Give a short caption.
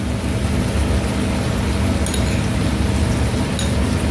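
Low steady hiss of a saucy stir-fry cooking in a wok over a gas flame, with a metal spoon clinking sharply against a small ceramic bowl several times as basil leaves are scraped into the pan.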